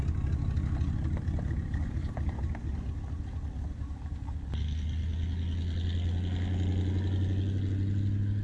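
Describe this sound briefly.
1978 Chevy C20 pickup's 350 V8 running steadily as the truck moves off.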